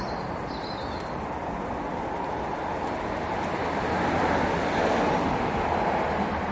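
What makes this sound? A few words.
outdoor ambience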